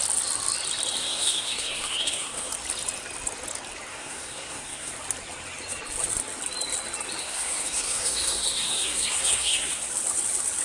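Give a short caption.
Wood fire crackling with scattered short snaps, birds chirping and a steady high hiss in the background.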